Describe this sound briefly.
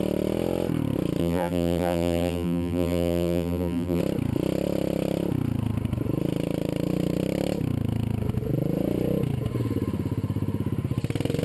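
Zongshen 125cc pit bike's single-cylinder four-stroke engine being ridden, revving up and down repeatedly as the throttle is opened and closed.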